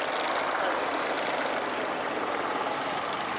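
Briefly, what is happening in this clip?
AgustaWestland Apache attack helicopter manoeuvring in flight: a steady, loud rush of rotor and turbine engine noise.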